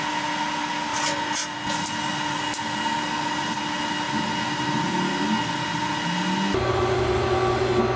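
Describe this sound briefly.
TIG welding a titanium exhaust flex joint: a steady arc hiss with a constant buzzing tone, crackling in short patches.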